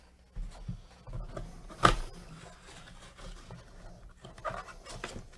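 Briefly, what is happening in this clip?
Cardboard trading-card blaster box being torn open and its packs of cards slid out and handled: faint rustling and scraping, with a few sharp clicks and snaps.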